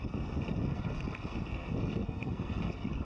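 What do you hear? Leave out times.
Strong wind buffeting the microphone in gusts over choppy lake waves lapping against the dock.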